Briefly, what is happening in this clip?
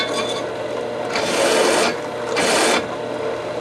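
Drill press running with a twist bit cutting into a steel knife tang, a steady grinding.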